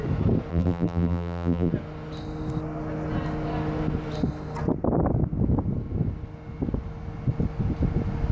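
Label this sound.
fire truck engine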